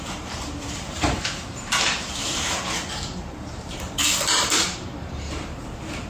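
A few short household knocks and clatters at a table: a single knock about a second in, a brief rustling scrape soon after, and the loudest cluster of clatters about two-thirds of the way through.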